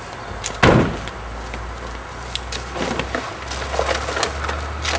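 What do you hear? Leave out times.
Irregular clattering and rustling of litter being picked up by hand.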